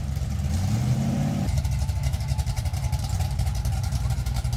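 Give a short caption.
Engine of a lifted pickup truck on oversized off-road tyres driving slowly past, a deep low rumble.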